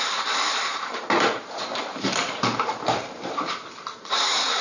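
Hard plastic knocks and clatter as a large brick-built RC fire truck is handled and tipped onto its side on a table, four or five sharp knocks in all. A steady hiss sets in near the end.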